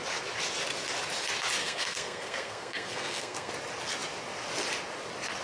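Dried pollock skin crackling and rustling as hands handle and pull at it, a faint scatter of short, crisp ticks.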